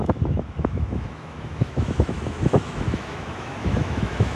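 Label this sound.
wind noise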